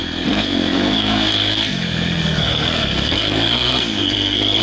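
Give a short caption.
Dirt bike engine revving up and down without pause under changing throttle.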